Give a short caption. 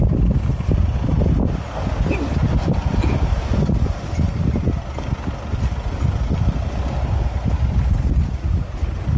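Wind buffeting the microphone in uneven low gusts, with faint voices in the background.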